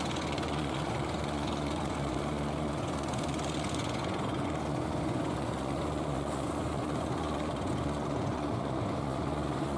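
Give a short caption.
Engines of wooden fishing boats running steadily as the boats motor in through the surf, a continuous engine drone.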